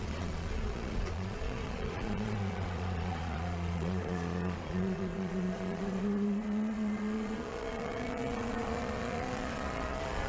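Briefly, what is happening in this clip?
In-cabin sound of a BMW E36 Spec3 race car's inline-six under full throttle.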